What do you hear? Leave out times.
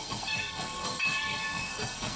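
Chinese QJ 2-10-2 steam locomotive approaching under steam and growing steadily louder.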